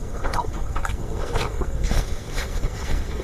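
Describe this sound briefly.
Close-miked mouth sounds of eating: wet chewing and lip smacking on soft, syrup-soaked rasgullas, a steady run of small clicks and smacks.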